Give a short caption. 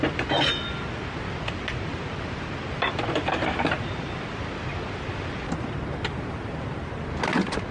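Scattered sharp clicks, knocks and light clinks, with rustling in between, as camp-kitchen items are handled: packaged food lifted out of a portable cooler, and an aluminium moka pot taken apart.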